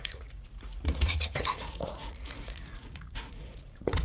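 The breaded, fried crust of a long cheese stick crackling and tearing as it is broken apart by hand, picked up close for eating-sound recording. The crackling is loudest about a second in, and there is a dull knock against the wooden board near the end.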